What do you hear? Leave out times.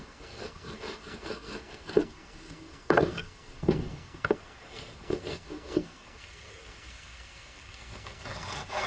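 Hand-sawing hardwood with a wooden frame saw.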